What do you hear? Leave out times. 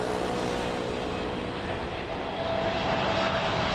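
Jet engines of a Boeing 777 freighter (GE90 turbofans) landing. The sound grows louder on approach.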